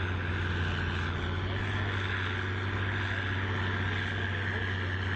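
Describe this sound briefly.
Massey Ferguson 8130 tractor engine running hard under heavy load, pulling a tractor-pulling sled.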